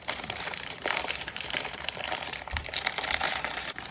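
Plastic Torcida snack bag crinkling continuously as it is handled and opened.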